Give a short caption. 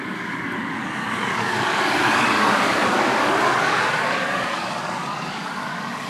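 A passing vehicle.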